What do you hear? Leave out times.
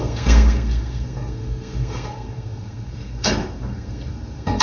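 Kitchen handling noises over a steady low hum.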